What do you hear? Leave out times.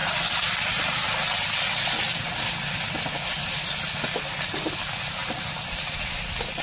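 Eggplant pieces frying in hot oil in an iron kadhai: a loud, steady sizzle from the moment they hit the oil, with a few light scrapes and taps of a steel spatula as they are stirred.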